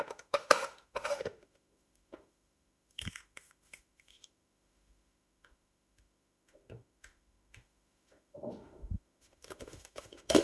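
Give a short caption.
Hard plastic clicks and clatter as small cosmetic tubes and caps are picked up, handled and uncapped, in a few short clusters with quiet gaps between.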